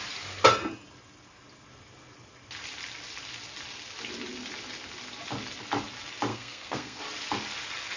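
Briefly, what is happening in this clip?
Oil sizzling as stuffed small brinjals and potato pieces fry in a kadhai, with occasional metal clanks and clicks of a spoon or lid against the pan.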